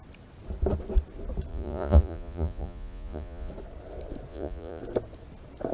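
Muffled underwater sound from an action camera in its waterproof case: water movement with irregular knocks and bumps against the case, the loudest about two seconds in and a few more near the end.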